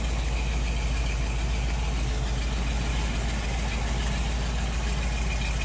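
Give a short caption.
Car engine idling steadily at an even, unchanging level.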